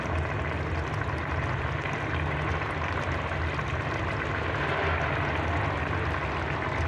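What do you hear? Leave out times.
Thick potato curry boiling in a large aluminium pot: fast, crackly bubbling over a steady low rumble.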